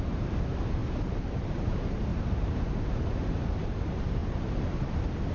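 Steady, loud rushing noise with a deep rumble underneath. It stays unchanged throughout, with no distinct clicks or knocks.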